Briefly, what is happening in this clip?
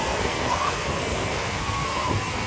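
Steady wash of sea surf breaking on a sandy beach, with wind rumbling on the microphone and a few faint distant voices.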